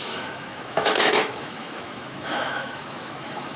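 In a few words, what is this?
metal clink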